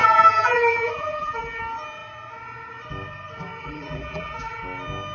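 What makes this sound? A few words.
ambulance siren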